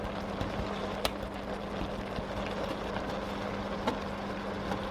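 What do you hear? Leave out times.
A metal spoon working fermented anchovy paste in a fine-mesh steel sieve over a pot of stew, with a few light clicks of spoon on mesh, over a steady hum and hiss.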